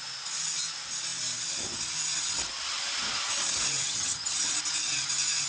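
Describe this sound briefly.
Angle grinder cutting through a school bus's sheet-steel side panel.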